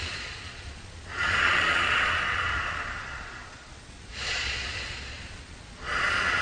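A man breathing slowly and deeply, audible long hissing breaths in and out through the nose and throat, about four in a row, as in yoga breathing during a held stretch.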